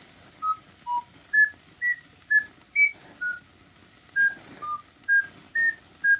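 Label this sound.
whistling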